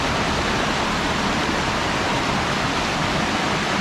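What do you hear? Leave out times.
Mountain creek cascade: water rushing steadily over the falls in an even, unbroken roar of white water.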